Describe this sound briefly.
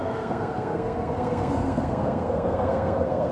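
BART Fleet of the Future electric train pulling out of the station and gathering speed. Its motors whine in several rising tones over wheel and rail rumble that grows steadily louder.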